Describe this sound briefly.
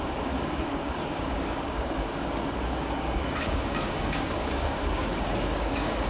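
Chef's knife cutting carrot into julienne strips on a plastic cutting board.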